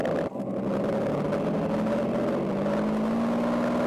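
Scale-sound board in an RC P-51 Mustang playing a recording of a full-size P-51's V-12 engine through its amplifier and speaker, picked up by a microphone inside the model's cockpit. The engine note dips briefly just under half a second in, then runs on and rises steadily in pitch.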